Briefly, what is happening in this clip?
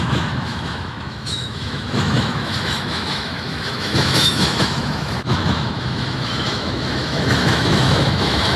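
Double-stack intermodal train's well cars rolling past close by.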